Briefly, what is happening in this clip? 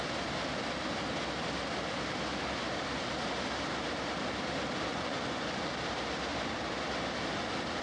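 Flooded Una River rushing through rapids.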